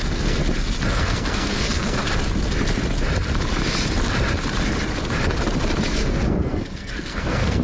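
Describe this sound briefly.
Commencal Meta HT hardtail mountain bike riding down a rocky, loose trail.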